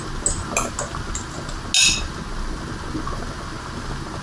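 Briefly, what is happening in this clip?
A utensil clinking against a glass mixing bowl of beaten egg and carrot: a scatter of light, sharp clinks.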